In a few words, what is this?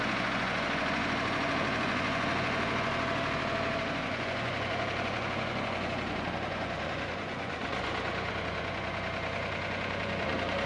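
tractor engine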